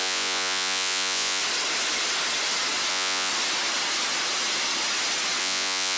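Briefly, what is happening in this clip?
Harrier jump jet's Rolls-Royce Pegasus vectored-thrust turbofan at hover power, a loud, steady rush of jet noise as the aircraft hovers and sets down vertically on the carrier deck.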